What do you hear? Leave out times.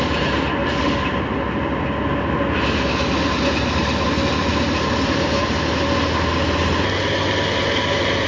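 Tractor-driven grain thresher running with the tractor's diesel engine under load: a loud, continuous mechanical din with steady whining tones. The tone shifts abruptly a few times.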